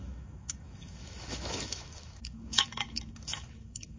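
A brand-new ferro rod, not yet broken in, scraped with its striker to throw sparks onto a cotton-disc fire starter: one longer rasping scrape before the middle, then a quick run of short scrapes and clicks in the second half, with light clinking of the rod and striker.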